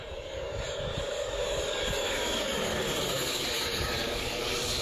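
Large-scale radio-controlled A-29 Super Tucano model aircraft flying past, its engine and propeller growing louder to a peak about halfway through. The pitch falls as it passes and climbs again near the end.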